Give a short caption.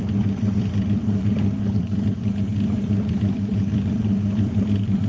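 Metal lathe running with a steady motor hum while an abrasive sheet is held against the spinning workpiece to take off burrs.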